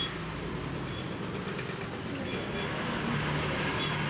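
Steady noise of road traffic, with faint voices under it.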